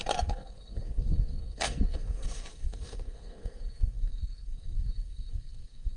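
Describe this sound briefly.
Metallic handling of an AR-style rifle: a few light clicks as a single cartridge goes in by hand.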